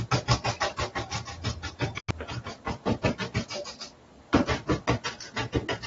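Paintbrush scrubbing acrylic paint in quick, short, faint scratchy strokes, about eight a second, with a brief pause about four seconds in.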